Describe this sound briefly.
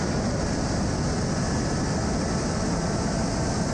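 Onboard sound of a Spec Racer Ford Gen3 (SRF3) race car at speed: its engine note climbs in pitch under acceleration a few times.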